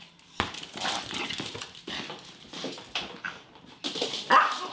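Several small dogs scampering and playing, their claws clicking and scrabbling on a hardwood floor, with a few short barks near the end.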